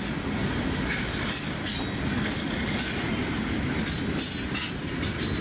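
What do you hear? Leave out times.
Freight cars (bulkhead flatcars and covered hoppers) of a short-line freight train rolling past at about 25 mph: a steady rumble of steel wheels on rail, with repeated clicks and brief high wheel squeals.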